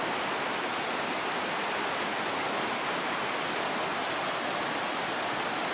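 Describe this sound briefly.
Dam outflow water churning and rushing through the concrete outlet channel: a loud, steady rush of whitewater that holds unchanged throughout.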